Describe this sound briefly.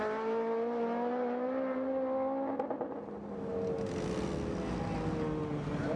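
Drag-race cars, a T-Bucket hot rod and a Mitsubishi Lancer Evolution, running at full throttle down the strip, engine pitch climbing steadily through each gear.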